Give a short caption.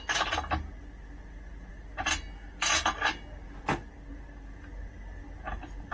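Metal clinks and scrapes of a T-handle spark plug wrench on a chainsaw's cylinder head as a spark plug is changed. They come in short bursts of clicks several times.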